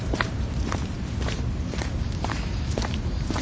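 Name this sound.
footsteps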